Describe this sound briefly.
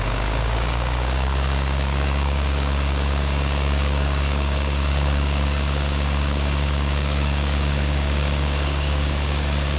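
Propeller-driven light aircraft engine running loud and steady.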